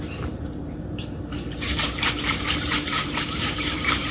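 Cocktail shaker being shaken hard, the liquid sloshing inside it in a rapid, continuous rattle that starts about two seconds in.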